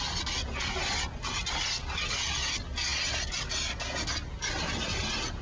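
Garden hose spray nozzle jetting water into a shallow plastic kiddie pool, a steady hiss and splash broken by short gaps several times.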